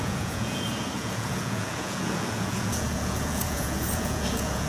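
Steady road traffic noise, a constant rumble of passing vehicles, with a few faint clicks in the second half.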